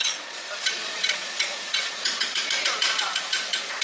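Metal spatulas striking and scraping a hot iron griddle over a steady sizzle: a few scattered clinks at first, then a fast run of ringing taps, about five a second, from about two seconds in.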